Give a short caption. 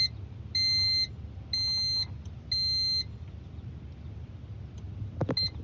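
Magnum RV inverter sounding its fault alarm.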